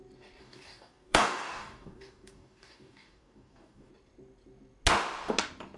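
Two pistol shots fired inside a room, about four seconds apart, each ringing on in the room after the crack. A couple of lighter clicks follow the second shot.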